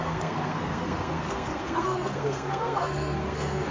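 Busy street ambience: a steady wash of traffic noise with a low engine hum. Faint voices come and go in the background about halfway through.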